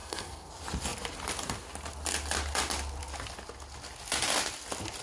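Bubble wrap and brown packing paper crinkling and rustling in irregular bursts as hands unwrap and shift packed plants in a cardboard box.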